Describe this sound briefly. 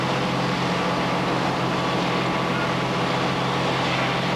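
Fire engine's engine running steadily at the fire scene, a constant drone with a low hum.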